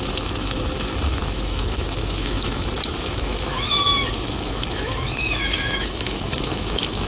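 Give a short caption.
Water spraying from a garden hose onto bare soil, a steady hiss and patter, with a few short chirps now and then.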